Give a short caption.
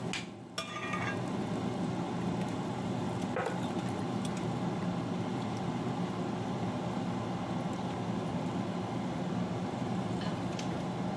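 Kitchenware clatter: a spatula scraping and tapping in a cast-iron skillet and against a ceramic bowl.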